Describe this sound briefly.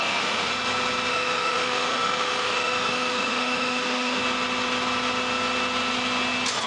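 Diesel trash truck running with the whine of its hydraulics as the NEW-WAY Mamba side-loader's packer panel cycles.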